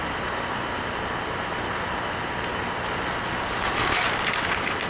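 Steady hiss of a recording's microphone background noise during a pause in speech. About four seconds in comes a short burst of noise, then a few sharp clicks.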